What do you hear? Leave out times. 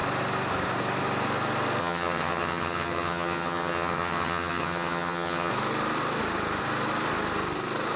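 Briggs & Stratton lawn mower engine running with its mechanical governor overridden by hand at the throttle linkage.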